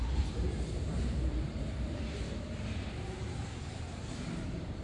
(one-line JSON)
{"title": "völklingen, völklinger hütte, ferrodrom", "description": "ehemaliges Eisenverhüttungswerk, nun weltkulturerbe, hier klänge der elemente nachgebildet im science center ferrodrom\nsoundmap d: social ambiences/ listen to the people - in & outdoor nearfield recordings", "latitude": "49.25", "longitude": "6.84", "altitude": "201", "timezone": "GMT+1"}